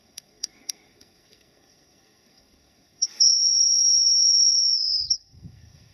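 Hazel grouse decoy call blown once: a single long, high, steady whistle of about two seconds that bends down in pitch at the end, imitating a hazel grouse to lure one in.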